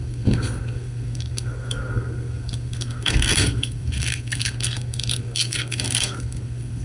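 Plastic joints of a McFarlane DC Multiverse Grim Knight action figure being handled around a hip whose leg has come off. There are faint clicks and scrapes and one sharper click about three seconds in. The pegs at the joint have cracked.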